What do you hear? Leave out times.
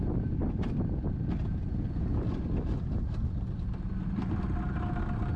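Alpine coaster sled running along its steel rail track.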